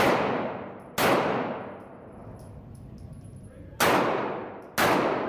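Four pistol shots fired as two pairs about a second apart, each ringing out in a long echo off the concrete walls and ceiling of an indoor range.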